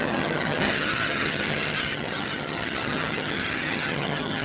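A large flock of gulls calling all at once: a dense chorus of overlapping high-pitched cries, shifting abruptly about one and two seconds in.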